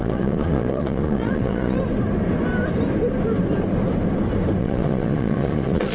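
Bolliger & Mabillard inverted roller coaster train running along the track with a loud, steady rumble of wheels and rushing air on the microphone. Faint voices rise briefly through the noise.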